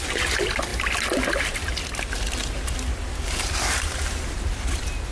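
Wet rustling and squelching of leaves as hands handle and rub live eels in a pile of fresh leaves, in irregular bursts about half a second in and again around three and a half seconds in.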